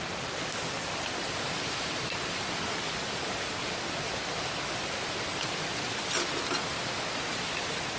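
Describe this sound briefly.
Steady hiss of a pot of kimchi hot pot steaming on a camp stove, with a few short metallic clicks and clinks from the lid and ladle.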